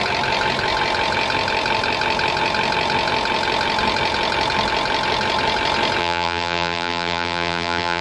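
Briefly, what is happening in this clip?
High-mileage Toyota VVT-i engine running at a steady idle with a fast, constant ticking clatter from the top end. The mechanic puts the noise down to heavy sludge and deposit build-up under the rocker cover after stretched service intervals.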